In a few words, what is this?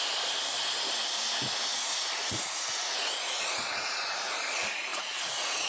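blowtorch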